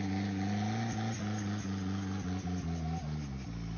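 Off-road 4x4 vehicle's engine revving hard and held at high revs, with the pitch dropping back in several short steps through the second half.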